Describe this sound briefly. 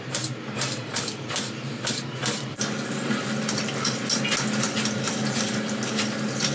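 Hands peeling boiled potatoes and crumbling them on a steel plate: irregular small clicks and taps of fingers and potato pieces against the metal, with soft wet squishing, over a faint steady hum.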